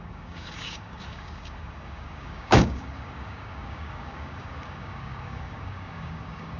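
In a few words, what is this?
car door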